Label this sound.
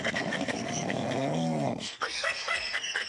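laughter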